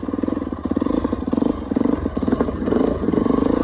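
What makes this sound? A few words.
dirt bike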